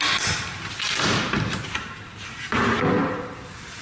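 Sharp knocks and clanks of a hand tool on a steel jack bracket and its bolts, in three quick bunches: just after the start, about a second in, and near three seconds in.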